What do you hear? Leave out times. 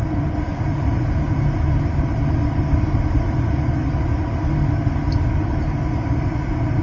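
Steady low rumble with a faint steady hum above it, unchanging throughout, with no distinct events.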